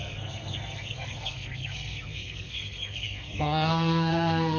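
Birds chirping over a steady background hiss, then about three and a half seconds in a loud, drawn-out animal call at a steady pitch that lasts over a second.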